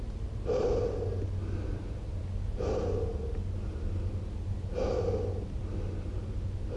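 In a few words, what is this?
breathing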